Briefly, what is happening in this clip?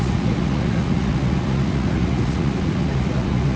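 Boeing 777-300ER cabin noise in flight: a steady, low rushing drone of the engines and air streaming past the fuselage, heard from an economy seat.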